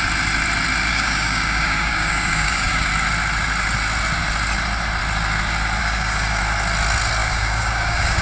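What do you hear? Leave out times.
Massey Ferguson tractor's diesel engine running steadily under load while pulling a disc harrow through the soil.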